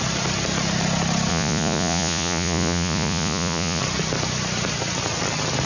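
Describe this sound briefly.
Heavy rain falling steadily on tree foliage, a dense, even hiss.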